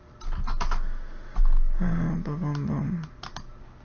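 Computer keyboard keys clicking in short runs, with a low thump about one and a half seconds in and a brief low hum just after.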